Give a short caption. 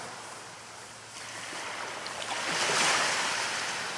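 Sea surf.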